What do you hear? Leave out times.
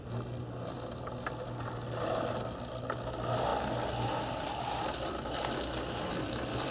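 HO-scale brass 0-6-0 model steam locomotive running along the track, its small motor and gears whirring and clattering over a steady low hum.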